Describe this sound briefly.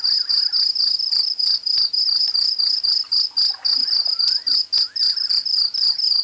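Chorus of crickets: a loud, continuous high trill pulsing rapidly.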